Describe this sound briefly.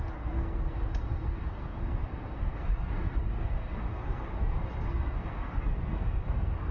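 Jet airliner engines running at low taxi thrust on an airport apron.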